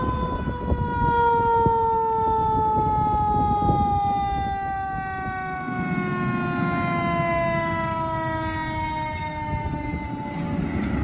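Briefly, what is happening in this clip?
Fire rescue truck's siren.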